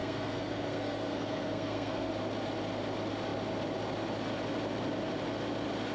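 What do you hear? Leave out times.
BMW GS Adventure motorcycle engine running at a steady cruise, its pitch rising and falling a little, with steady wind and road noise.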